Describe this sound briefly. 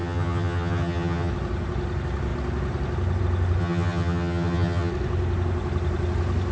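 Diesel engines of small crawler bulldozers running steadily as they push soil.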